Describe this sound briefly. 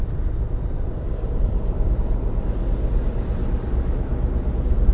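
Diesel freight locomotive engine running with a steady low hum.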